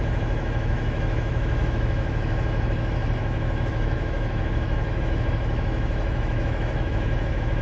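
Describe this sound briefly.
Heavy earthmoving machinery engines running steadily, a low, even engine hum, with a couple of brief clicks late on.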